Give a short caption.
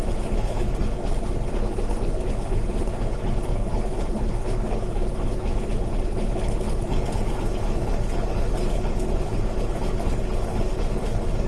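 Heavy diesel engine of a crawler bulldozer idling steadily, with no change in speed.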